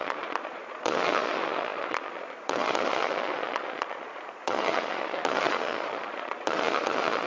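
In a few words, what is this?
fireworks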